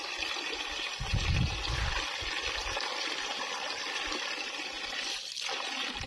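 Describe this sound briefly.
Water from an outdoor tap pouring in a steady stream into a plastic basin of vegetables being rinsed.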